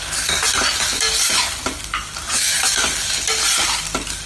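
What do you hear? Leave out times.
Steel ladle stirring and scraping raw chicken through tomato-onion masala in a stainless steel pressure cooker: repeated swishing strokes with sharp clicks of metal on metal, over the sizzle of the masala frying in oil.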